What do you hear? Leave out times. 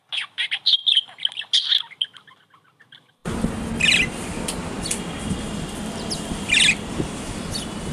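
Pet budgerigars chattering in quick, soft chirps.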